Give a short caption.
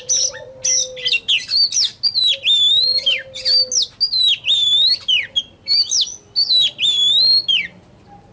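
Oriental magpie-robin singing: a fast, varied stream of high whistled phrases mixed with harsh scratchy notes.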